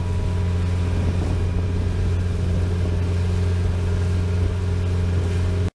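Motorboat engine running steadily at cruising speed, a constant hum under a rushing hiss of wind and water. It cuts off abruptly about five and a half seconds in.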